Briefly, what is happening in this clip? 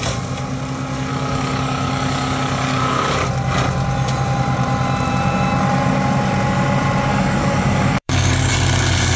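Same Explorer II 60 Turbo tractor running steadily while driving a Maschio Giraffe L 170 flail mulcher.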